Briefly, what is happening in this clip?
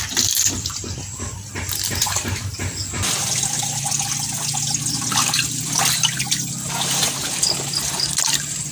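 Water running steadily and growing louder.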